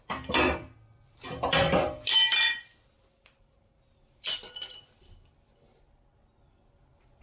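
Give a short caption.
Metal hand tools and parts clinking and clanking as they are handled and set down.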